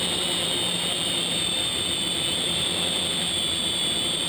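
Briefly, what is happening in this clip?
FPV quadcopter's electric motors and propellers whining, heard from the onboard camera, their pitch wavering up and down as the throttle changes.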